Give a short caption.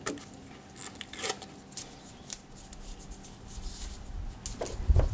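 Scattered plastic clicks and rustling of latex-gloved hands handling headlight bulb sockets and wiring connectors inside a pickup's headlight opening.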